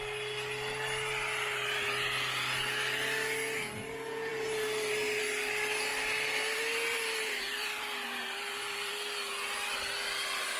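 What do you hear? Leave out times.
Angle grinder running with its abrasive disc scouring old paint off a cast-iron engine bedplate, taking it back to bare metal. A steady motor whine runs under a rasping scrape that swells and fades as the disc is pressed and moved.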